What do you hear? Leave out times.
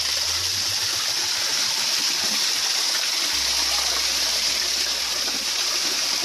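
Steady rushing of flowing stream water, an even sound that does not let up.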